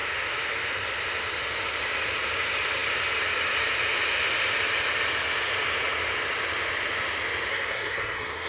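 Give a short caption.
Tu-22M3 bombers' NK-25 turbofan jet engines running at taxi power: a loud, steady roar with a high whine.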